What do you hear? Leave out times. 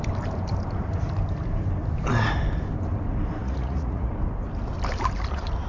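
Water sloshing and splashing at the edge of riprap rocks where a small alligator on a crab line is moving, over a steady low rumble with small clicks.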